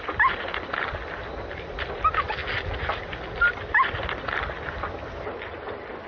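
Agouti giving short, sharp, rising squeaky calls: two loud ones about a second and three and a half seconds in, with fainter squeaks between, over light rustling in leaf litter.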